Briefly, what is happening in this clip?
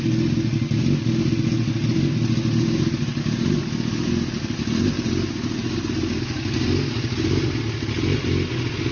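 Kawasaki ZX-10R's inline-four engine idling steadily through an Akrapovic titanium slip-on silencer, an even exhaust note with no revving.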